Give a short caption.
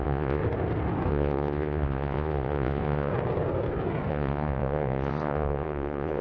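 Loud, steady jet noise from a Mitsubishi F-15J Eagle's twin turbofan engines as the fighter flies a display manoeuvre overhead.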